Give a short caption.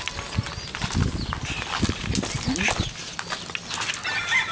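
Footsteps and bumps of the camera being carried while walking through brush.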